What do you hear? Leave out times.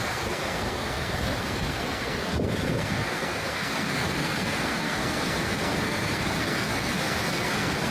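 Ocean surf breaking and washing in a steady rush, with wind buffeting the microphone in short low thumps.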